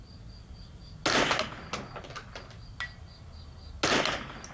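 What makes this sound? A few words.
rifle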